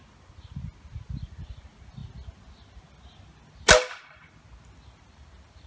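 A single shot from a Steyr Challenge E pre-charged air rifle about three and a half seconds in, the pellet smacking into the metal pellet trap behind the paper target. It gives one sharp crack with a brief metallic ring.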